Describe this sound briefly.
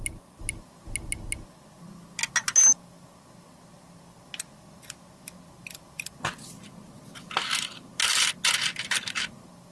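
Close-up handling sounds of a lipstick being worked on.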